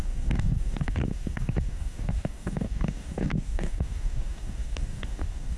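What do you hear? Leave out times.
Wind buffeting the camera microphone: a loud, low rumble broken by frequent irregular pops.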